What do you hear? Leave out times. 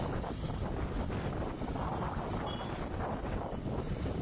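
Wind rushing over the microphone and the rumble of road traffic while riding through city streets. Short high-pitched tones cut in a few times.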